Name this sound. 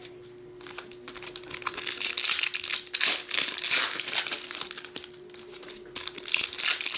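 foil wrapper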